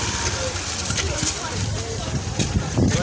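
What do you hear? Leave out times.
Street ambience: people talking in the background over a steady low rumble.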